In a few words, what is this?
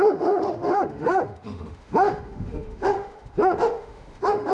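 dog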